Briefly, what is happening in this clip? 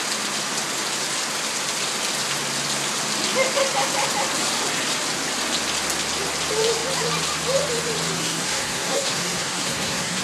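Steady, heavy rain falling and splashing on tiled paving.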